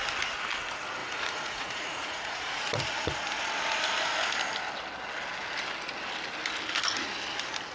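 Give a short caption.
Small homemade garden-railway locomotive on LGB wheels running along G-scale track: a rattling whir from its motor and gearing with fine clicks of the wheels over rail joints and points. The sound swells and fades as it comes and goes.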